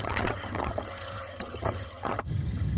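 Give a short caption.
Rustling and handling noise as the camera is moved under camouflage netting.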